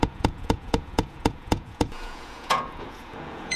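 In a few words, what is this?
dough mixer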